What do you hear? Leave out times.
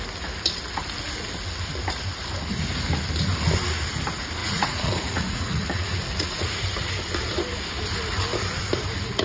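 Mashed roasted eggplant frying in oil in a large metal kadhai, sizzling steadily while a metal spatula stirs and mashes it, with scattered clicks and scrapes against the pan.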